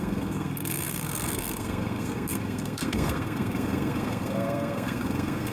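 Portable generator engine running steadily with a low hum. About two and a half seconds in there is a single sharp knock, the loudest sound here.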